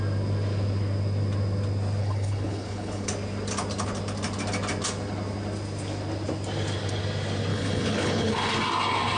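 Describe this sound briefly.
Inside an elevator car: a steady low hum.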